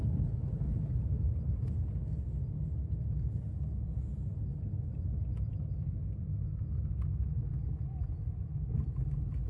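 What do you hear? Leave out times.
Steady low rumble of a car's engine and tyres on the road, heard from inside the moving car's cabin.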